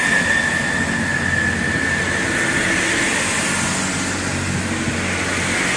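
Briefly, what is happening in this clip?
Class 165/166 Turbo diesel multiple unit departing.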